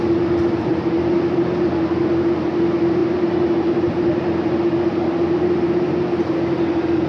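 Steady machine hum holding one pitch over a constant rushing noise, without a break: fans running.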